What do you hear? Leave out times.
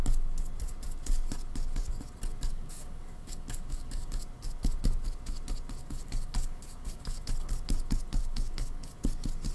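Flat paintbrush loaded with acrylic paint scrubbing and scratching across paper in many short, irregular strokes.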